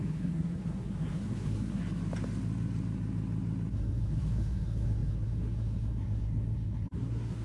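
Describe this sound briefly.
Chevrolet Silverado Z71 pickup's engine running at low revs as the truck crawls over muddy ground.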